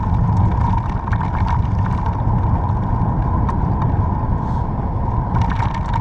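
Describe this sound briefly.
Riding noise from a camera mounted on a moving bicycle: wind rumbling on the microphone, mixed with many small rattling clicks and a steady high hum.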